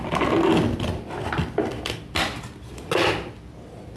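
Lid of an instant noodle cup peeled off with a rustling crinkle, followed by three short, sharp knocks of handling over a wooden board, the loudest about three seconds in.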